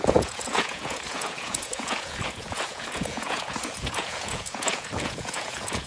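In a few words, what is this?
footsteps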